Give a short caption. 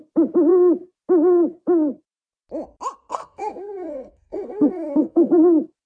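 African wood owl calling: a quick run of hoots, each note rising and falling in pitch.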